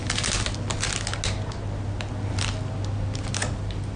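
Plastic packaging crinkling as it is handled, in a quick run of short rustles in the first second and a half and a few scattered ones after.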